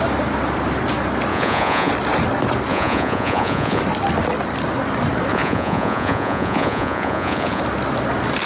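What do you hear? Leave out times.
Cardboard boxes and packaging being handled while unpacking: irregular rustling, scraping and crinkling, with scattered sharp taps and knocks.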